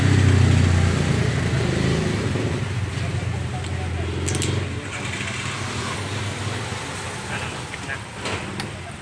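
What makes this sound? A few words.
traffic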